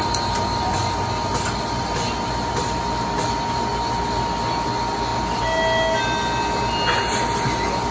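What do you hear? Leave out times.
Steady mechanical hum and whir of an ICEE frozen-drink dispenser and the store's refrigeration running, with a constant high whine through it. A few faint clicks as the dispenser tap handles are worked and the cup is filled.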